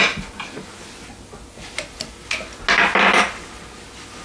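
Small clicks and scratchy handling sounds from hand work at a fly-tying vise as the thread is tied off, with a brief cluster of louder scratches about three seconds in.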